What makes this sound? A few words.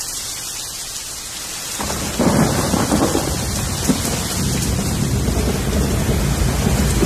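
thunderstorm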